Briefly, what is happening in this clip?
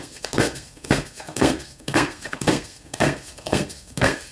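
Deck of tarot cards being shuffled by hand.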